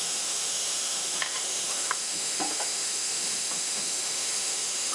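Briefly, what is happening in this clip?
Cold saw with a 285 mm 72-tooth blade turning slowly and cutting through a 34 mm SNCM220 nickel-molybdenum steel bar: a steady hiss of the cut.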